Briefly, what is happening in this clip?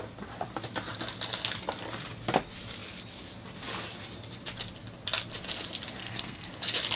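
Hands opening a trading-card box and tearing open its foil pack. Scattered clicks and rustles come first.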